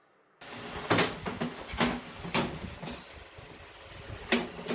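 Slatted plastic roll-up bathtub cover being pushed back, its slats knocking and clattering in two bursts of sharp knocks.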